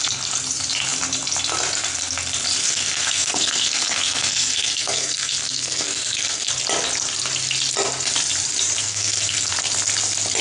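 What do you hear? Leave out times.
Halved hard-boiled eggs, coated in salt and turmeric, sizzling as they shallow-fry in hot mustard oil in a metal kadai. A metal spatula turning them gives occasional scrapes and knocks against the pan.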